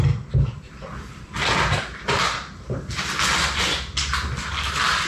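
Two soft low thumps, then irregular bursts of rustling and scuffing, like something being handled.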